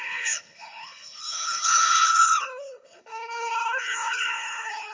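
Toddler crying in long, held wails, the loudest a shrill scream about two seconds in.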